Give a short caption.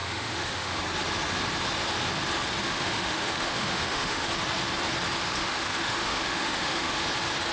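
Steady workshop hiss with a few short metallic clicks and knocks as steel arbor parts and a heavy brake drum are handled on a brake lathe's arbor.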